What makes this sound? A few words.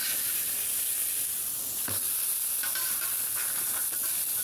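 griddle sizzle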